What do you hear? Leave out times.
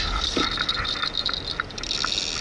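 Irregular light taps and clicks from a fish being handled and unhooked on a kayak, over water lapping and splashing against the hull.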